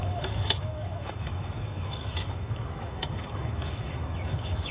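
Short wet clicks and smacks of eating by hand, over a steady low rumble, with a bird chirping briefly about one and a half seconds in.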